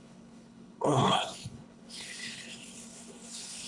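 A man clears his throat once, a short loud rasp about a second in, followed by softer breathing.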